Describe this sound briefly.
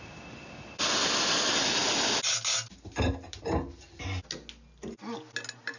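A run of short cut-together clips of plumbing sounds.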